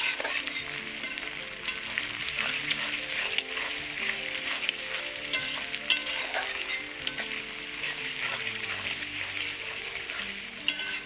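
Sliced onions and whole spices sizzling in hot soybean oil in a metal karai, stirred and scraped with a metal spatula that clicks and scrapes against the pan many times over the steady frying hiss.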